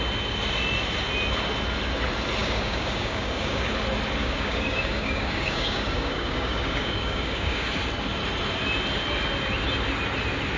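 Steady outdoor noise of wind and water, with a few faint, short, high tones.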